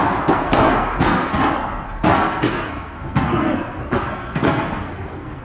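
Padel rally: the ball struck back and forth with padel rackets and bouncing. It comes as a string of sharp knocks about every half second to a second, each trailing off in an echo.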